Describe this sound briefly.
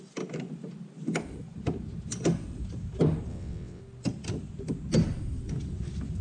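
Socket wrench work on a bolt in a car's engine bay.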